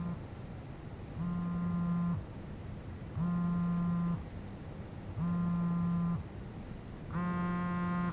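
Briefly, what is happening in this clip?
Mobile phone on vibrate buzzing with an incoming call.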